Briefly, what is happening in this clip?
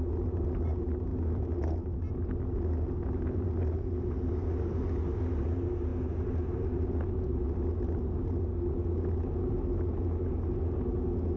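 Wind buffeting and road vibration on a bike-mounted GoPro Hero5 Session while riding: a loud, steady low rumble that doesn't let up, with a few faint ticks.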